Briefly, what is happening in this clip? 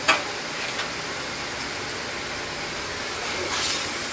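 Aluminium scaffold tower stabiliser tubes and clamps clanking against the frame as they are fitted. Irregular metal knocks and clinks.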